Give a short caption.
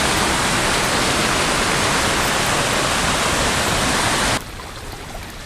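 Steady rush of a mountain stream's flowing water.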